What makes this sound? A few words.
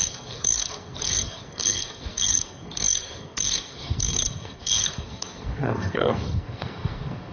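ratchet wrench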